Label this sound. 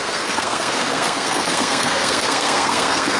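waterfall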